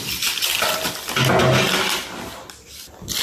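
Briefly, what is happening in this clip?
Baking parchment paper rustling and crinkling in several uneven bursts as it is handled and dragged, with a pastry roll on it, onto a metal baking tray.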